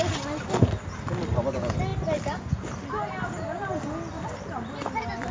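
Indistinct voices talking, not clear enough to make out words. A few sharp knocks, the loudest about half a second in, are typical of footsteps while walking.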